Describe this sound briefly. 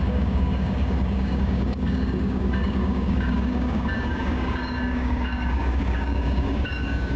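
A Norfolk Southern diesel work train, a GE D9-44CW leading an EMD SD40-2, approaches and passes with its engines running and its wheels clacking over the rail joints.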